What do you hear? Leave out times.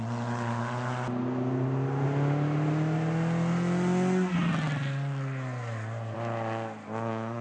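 Hill-climb race cars accelerating hard up a mountain road one after another, their engines revving up through the gears, with pitch climbing and dropping back at each gear change.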